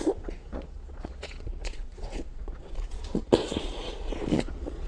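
Close-up mouth sounds of eating spoonfuls of frosting-covered layer cake: scattered wet smacks and chewing clicks, louder for about a second around three and a half seconds in.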